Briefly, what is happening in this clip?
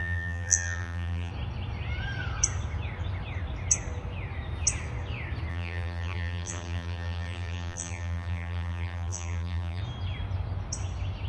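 Wild songbirds singing and calling: many quick repeated chirp series and trills.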